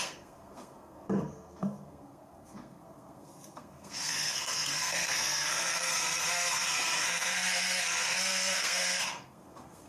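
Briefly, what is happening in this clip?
Electric battery-powered salt and pepper grinders running, grinding salt and pepper.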